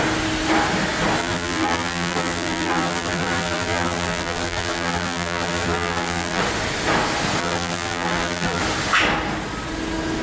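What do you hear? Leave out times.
Polyurea spray gun hissing steadily as it atomises the coating onto a truck bed liner, over a steady low hum with a run of light ticks.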